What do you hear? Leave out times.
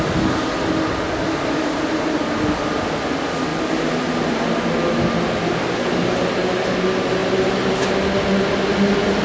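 EU07 electric locomotive hauling a passenger train.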